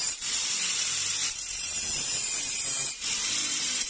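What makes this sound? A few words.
angle grinder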